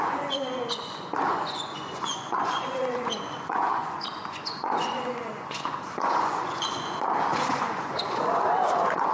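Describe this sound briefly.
Tennis rally on a hard court.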